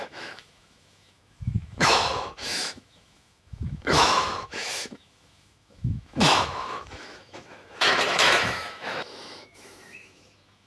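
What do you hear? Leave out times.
A man breathing hard through a set of heavy barbell lifts: about ten forceful, hissing exhales and sharp breaths, with short pauses between them.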